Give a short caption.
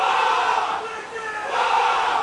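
People shouting: one drawn-out call that bends in pitch.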